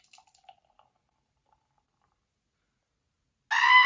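Milk poured from a plastic bottle into a wine glass, a faint short gurgle in the first second. Near the end a loud goat bleat cuts in.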